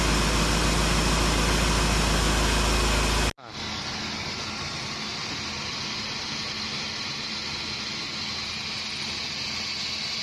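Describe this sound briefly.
Industrial machinery running steadily and loudly, with a low hum underneath.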